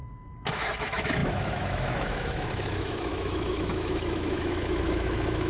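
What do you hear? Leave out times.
Volkswagen Passat B6's four-cylinder FSI petrol engine starting.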